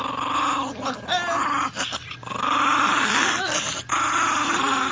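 Small Chihuahua-type dog growling with teeth bared, in long stretches that waver up and down in pitch, broken by short pauses about two and four seconds in.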